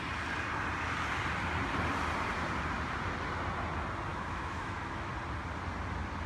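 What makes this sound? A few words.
traffic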